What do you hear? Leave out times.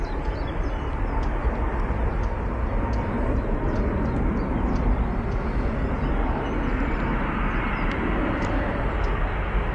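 Large jet airliner on landing approach.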